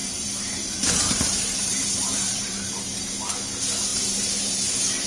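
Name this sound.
hiss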